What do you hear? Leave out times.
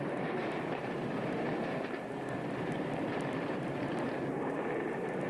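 Dirt-track race cars running together around the track, their engines blending into a steady, continuous drone.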